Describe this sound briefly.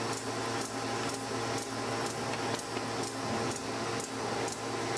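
PT 230 envelope glue and strip-tape applying machine running steadily.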